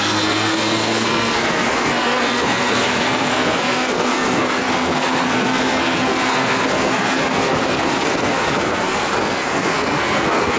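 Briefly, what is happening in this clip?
Steady rushing road and wind noise from a vehicle driving fast behind a coach bus.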